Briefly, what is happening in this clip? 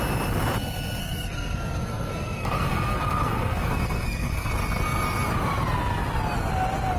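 Ducati V21L electric racing motorcycle at speed, heard on board: a high whine from its electric motor and drivetrain.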